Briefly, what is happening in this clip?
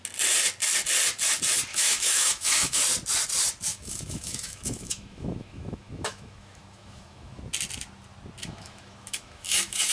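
A hand rasp scraping and shaving rigid urethane foam in quick back-and-forth strokes.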